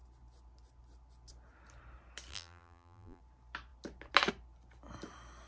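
A few sharp clicks and taps from art tools and small magnets being handled and set down on a desk, the loudest about four seconds in, with a brief soft rustle after it.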